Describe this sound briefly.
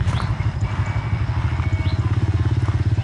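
A small engine running steadily, with short high bird chirps over it.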